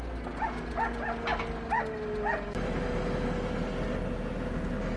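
A dog barking in a quick run of short, high yips during the first half, over a steady engine drone that steps up in pitch and gets louder about halfway through.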